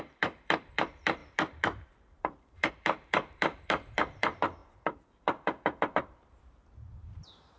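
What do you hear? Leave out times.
A wooden dowel being knocked into a drilled hole in a log beam.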